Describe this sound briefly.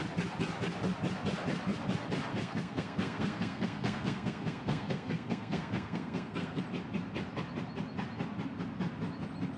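Steam-hauled train of passenger coaches passing and running away, with a fast, steady rhythmic clatter that slowly fades.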